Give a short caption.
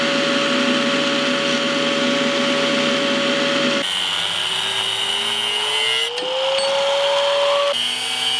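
Makita angle grinder with a cut-off disc cutting through leaf spring steel: a steady motor whine over a harsh grinding hiss, its pitch sagging and recovering as the disc bites under load. The sound breaks off and resumes abruptly several times.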